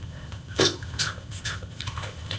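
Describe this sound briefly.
Intermittent crunches and scrapes of hot chips being picked at and shifted on a foam plate.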